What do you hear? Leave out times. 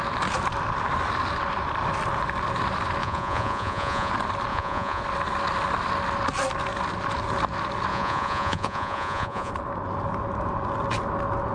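Onewheel XR hub motor whining steadily while riding, over rumble from the tyre and wind, with a number of short sharp clicks or knocks along the way.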